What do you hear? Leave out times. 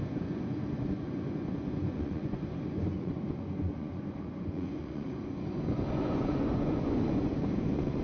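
Cummins ISL9 diesel engine of a 2010 NABI 40-foot suburban transit bus, heard from the rear of the passenger cabin, running steadily. It eases off briefly.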